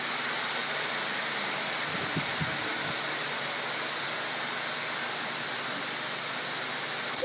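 Steady hiss of room noise, with a couple of soft low knocks about two seconds in and a sharp click followed by a brief short sound near the end.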